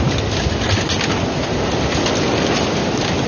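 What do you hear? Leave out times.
Dry bamboo stems creaking, rustling and snapping as gloved hands push into a dense clump and break at the shoots.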